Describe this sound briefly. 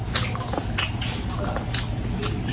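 Close-up sounds of a person biting and chewing barbecue pork rib meat off the bone.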